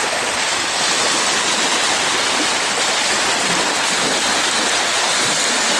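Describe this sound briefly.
Small waves of the Gulf of Riga washing in over a flat sandy beach.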